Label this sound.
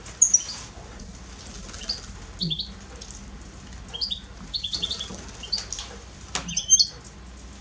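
goldfinch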